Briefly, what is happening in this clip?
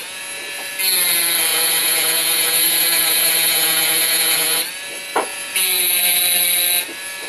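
Small electric rotary tool with a diamond tip grinding into glass while engraving: a steady high motor whine with a gritty hiss. It is broken by several short pauses.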